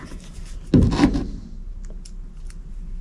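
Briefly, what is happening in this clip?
Hand wire cutters snipping through insulated automotive wire.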